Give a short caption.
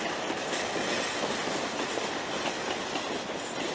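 Wine Train passenger cars rolling past close by: a steady rumble and clatter of steel wheels clicking over the rail joints.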